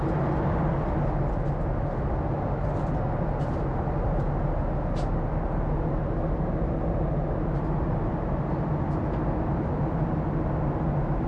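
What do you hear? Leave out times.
Steady cabin noise aboard a Boeing 737-800: a drone from its CFM56-7B engines and rushing air, with a constant low hum.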